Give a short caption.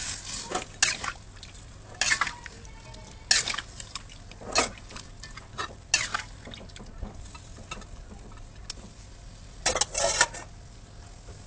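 Metal spatula stirring chicken feet and spice paste in a wok: irregular scraping and knocking strokes over a light sizzle of oil and broth.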